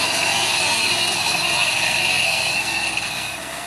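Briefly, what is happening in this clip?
Lifted mud truck engine running hard at steady high revs under load as it tows a stuck pickup out of the mud on a strap.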